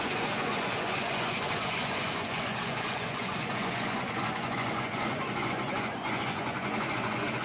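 Drag-race Oldsmobile Cutlass 442's engine running loud and close at low speed as the car rolls past, with a rapid, uneven pulse in the exhaust.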